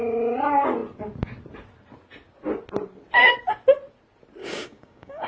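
Dachshund puppy making short whines and grunts while rolling and wriggling on a carpet, with soft scuffling of its body against the carpet between the calls.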